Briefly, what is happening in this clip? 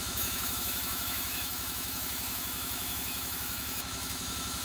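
Bandsaw running steadily while its blade rips a slab of soft albasia wood fed through by hand, a steady low hum under the hiss of the cut, which swells and eases a few times.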